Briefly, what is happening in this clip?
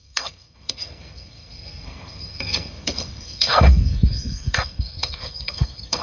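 A metal ladle clinking and scraping against a steel wok.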